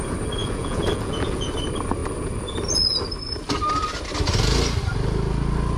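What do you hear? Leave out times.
A motor vehicle's engine running.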